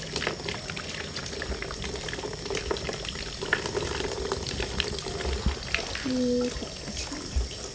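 Water running from an outdoor tap over hands being washed and splashing onto the ground below, a steady trickling with small splashes.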